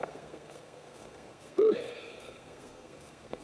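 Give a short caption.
A skier's breathing and sniffing over the faint hiss of skis sliding on snow.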